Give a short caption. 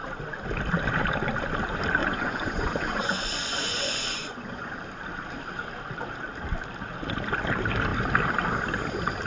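Scuba diver breathing through a regulator underwater.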